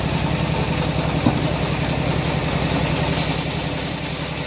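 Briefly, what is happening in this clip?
Homemade vertical bandsaw mill running steadily with a low hum, its blade ripping through a length of teak heartwood as the board is fed past it.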